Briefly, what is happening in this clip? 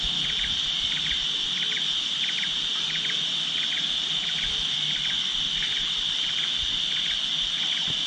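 Insects calling: a steady high-pitched trill.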